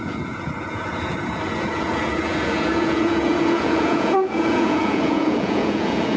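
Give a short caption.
A Pacific National PN-class diesel locomotive hauling a container freight train passes close by, its engine running and growing louder as it draws level.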